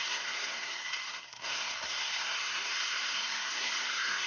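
Countertop blender motor running at high speed, blending milk and sugar; it cuts out briefly about one and a half seconds in, then runs on steadily with a slightly wavering whine.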